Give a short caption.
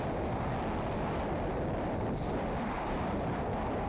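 Strong wind rushing over a helmet camera's microphone in skydiving freefall.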